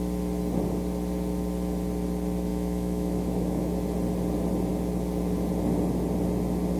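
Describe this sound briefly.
Steady electrical mains hum on the recording, a low buzz with a stack of even overtones and no change in level.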